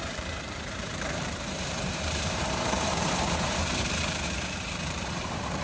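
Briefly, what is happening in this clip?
WashTec EasyWash rollover car wash running.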